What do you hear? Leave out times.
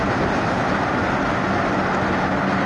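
Hurricane wind buffeting the microphone, a steady loud rush of noise.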